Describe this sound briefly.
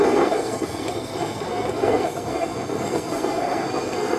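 Handheld gas torch on a yellow fuel cylinder burning with a steady hiss and hum, its flame held on the rusted, seized small engine to heat it free.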